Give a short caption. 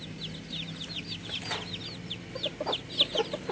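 A brood of chicks peeping rapidly and without pause.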